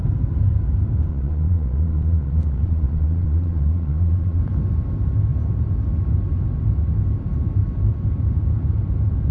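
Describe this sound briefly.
Steady low rumble of engine and airflow noise inside an airliner cabin during descent on approach, with a faint steady whine above it.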